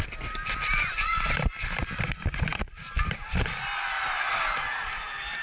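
Rumble and knocks of wind and handling on a body-worn GoPro's microphone, over a background of crowd chatter. The knocks stop about three and a half seconds in, leaving a steadier murmur of the crowd's voices.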